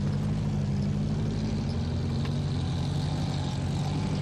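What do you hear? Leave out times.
A 4x4 engine idling steadily.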